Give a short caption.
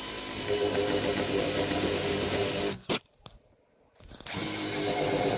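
Electric drill boring holes into a wooden ceiling molding, chips spraying from the bit.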